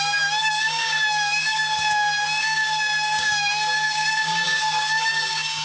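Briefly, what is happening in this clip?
Hand-held random orbital sander running on a flat panel: a steady high motor whine that wavers slightly as it is pressed and moved.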